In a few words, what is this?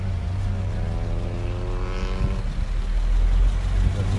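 vehicle engine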